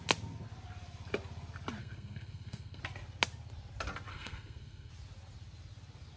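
A metal spatula knocks sharply against a wok a few times during stir-frying, with faint chirps, over a steady low, fluttering hum.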